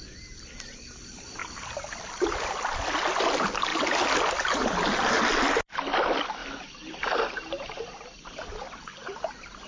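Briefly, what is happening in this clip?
Shallow river water splashing and trickling as a gill net is worked by hand.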